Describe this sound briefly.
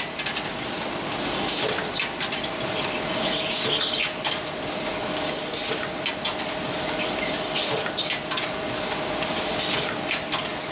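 Automatic sugar cone baking machine running: a steady clatter of many small clicks and rattles from its moving parts, over a faint steady hum.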